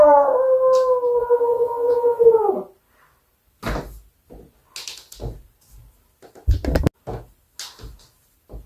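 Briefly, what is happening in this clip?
A person's wolf-howl impression.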